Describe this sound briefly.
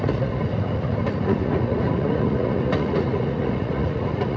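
Railroad speeder (track motorcar) running along the rails.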